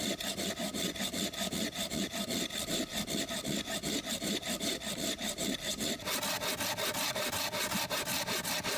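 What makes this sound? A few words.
hand saw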